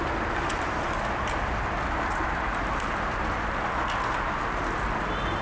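Steady outdoor background noise with faint footsteps on asphalt, about one a second, and a brief high bird chirp near the end.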